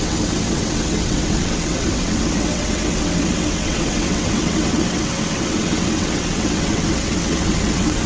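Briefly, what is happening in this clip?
Machinery of a waste-plastic PP/PE separating line running continuously, a steady mechanical drone with a strong high hiss and no change in level.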